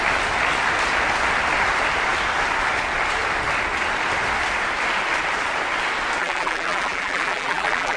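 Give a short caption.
Audience in a concert hall applauding steadily.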